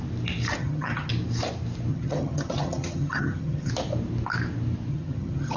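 Soft rubber banana squishy toy squeezed and kneaded in the hand, giving irregular short squeaks and squelches, roughly one a second.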